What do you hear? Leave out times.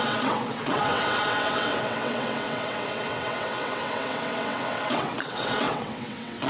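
Steady electric motor whine from sawmill machinery that stops and starts again several times, with a few sharp metallic clanks.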